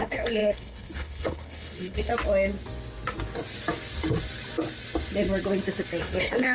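Food sizzling as it sautés in a frying pan while a utensil stirs and scrapes through it, with a sharp knock of the utensil against the pan about four seconds in.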